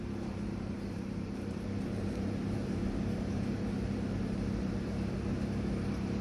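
Steady low mechanical hum over even background noise, getting slightly louder about one and a half seconds in, with one short click near the end.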